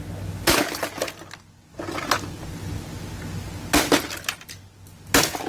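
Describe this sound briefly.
A space heater being smashed.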